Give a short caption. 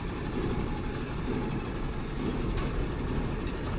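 Heavy diesel truck engine running at low, steady revs as a tractor-trailer car carrier pulls slowly past.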